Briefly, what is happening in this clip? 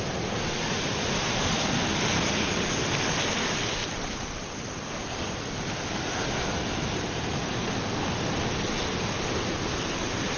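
Heavy ocean surf breaking and washing in foam around sea rocks: a steady, loud wash of water that dips and swells a little as the waves come and go.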